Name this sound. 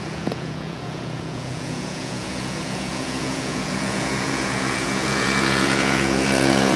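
engine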